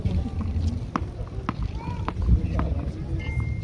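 Frontón handball ball being played: a small hard ball is slapped by hand and smacks off the concrete wall and floor. There are four sharp knocks, about half a second apart, each ringing briefly off the walls. A thin steady tone comes in near the end.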